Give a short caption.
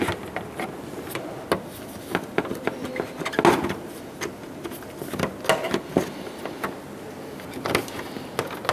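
Plastic push clips on a plastic top cover being pried up with a metal panel clip tool: irregular clicks and taps, some much sharper than others.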